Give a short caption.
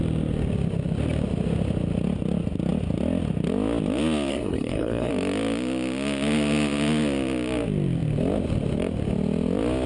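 Motocross dirt bike engine heard from a helmet camera, its pitch climbing and falling again and again as the rider opens and closes the throttle around the track.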